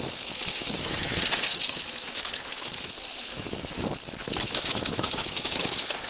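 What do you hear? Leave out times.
Mountain bike ridden fast down a dirt forest trail, heard close up from the handlebars.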